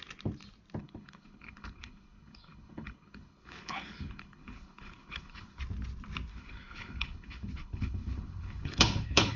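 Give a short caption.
Hand-fitting of threaded steel studding and nuts through a chain-drive differential housing: scattered small metallic clicks and taps.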